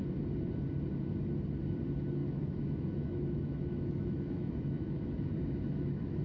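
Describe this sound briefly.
An airliner's jet engines running steadily, heard from inside the passenger cabin.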